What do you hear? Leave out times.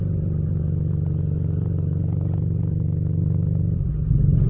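Yamaha MT-07's 689 cc parallel-twin engine heard from the rider's seat while riding in traffic.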